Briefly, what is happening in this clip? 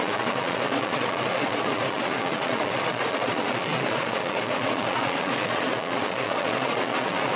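Commercial gas range burner running at high flame, a loud steady rushing roar.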